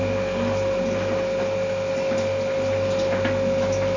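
A steady high-pitched hum, one held tone that does not change, with a few faint soft ticks and rustles of hands scattering chopped onions over the dough.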